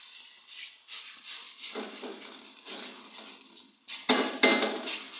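Hands slapping and pressing a sheet of oiled mlawi (Moroccan layered flatbread) dough flat against a hot pan: a run of soft, irregular slaps and rubbing, the two loudest slaps about four seconds in.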